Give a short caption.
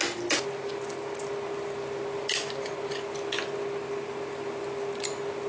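Sharp, separate clicks and taps of wooden chopsticks and bamboo skewers against ceramic dishes, about seven in all.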